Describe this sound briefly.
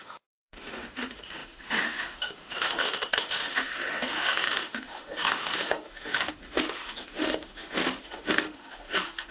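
Close-up crunching of teeth biting and chewing big chunks of white frost ice: many crisp, irregular crunches in quick succession.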